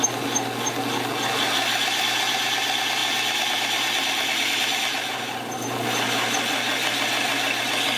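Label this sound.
electric drill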